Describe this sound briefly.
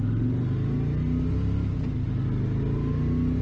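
1982 Honda GL500 Interstate's water-cooled V-twin engine running on the road.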